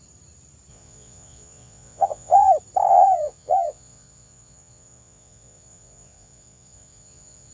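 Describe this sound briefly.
Spotted dove cooing.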